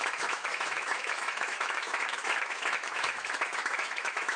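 A small audience applauding: many hands clapping steadily together.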